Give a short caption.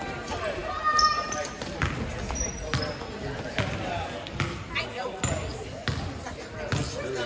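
Basketball bouncing on a hardwood gym floor during play, with players' and spectators' voices echoing around the hall.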